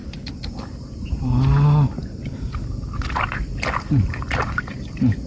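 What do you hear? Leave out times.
Clam shells clicking and knocking against each other in a hand, with small splashes and water plops as they are lifted out of a shallow rock pool.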